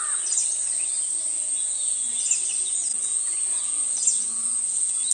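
Steady high-pitched insect trill, with a few short bird chirps over it; it cuts off abruptly near the end.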